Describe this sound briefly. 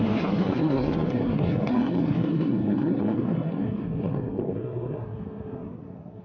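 Panavia Tornado GR4 jets passing in afterburner, their twin Turbo-Union RB199 turbofans giving loud, crackling jet noise.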